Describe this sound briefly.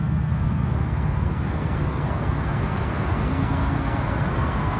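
Steady low outdoor rumble, with no distinct event standing out.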